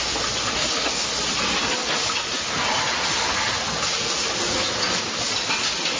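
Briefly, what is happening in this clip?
Automatic carton packaging line running: a steady loud hiss of machinery with faint irregular clicking.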